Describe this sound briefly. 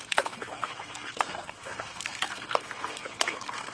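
Kayak paddling: the paddle dipping and splashing in the water, with irregular sharp clicks and drips over a steady hiss.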